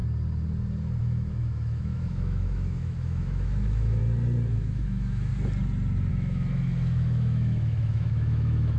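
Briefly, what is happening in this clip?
Single-turbo BMW 335i's N54 straight-six running at a steady low engine speed.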